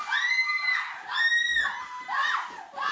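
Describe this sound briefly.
Several young women screaming and shrieking in fright, high-pitched and overlapping, with a few sharp knocks in between.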